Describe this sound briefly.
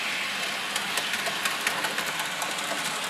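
Two N-scale model trains running around the track: a steady whir from the small locomotive motors and wheels on the rails, with a few light clicks as the wheels roll over the track.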